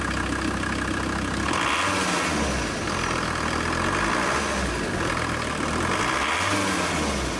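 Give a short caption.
Volkswagen Transporter T4 2.5 TDI five-cylinder turbo diesel cold-starting: a few clicks.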